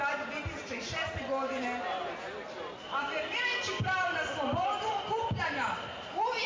Zagreb Pride 2011. 4 - Recapitulation of the first 10 years
recapitulation of the first 10 years